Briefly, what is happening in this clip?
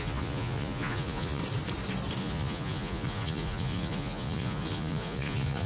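Meatballs deep-frying in hot oil in a wok: a steady sizzle full of small crackles and pops.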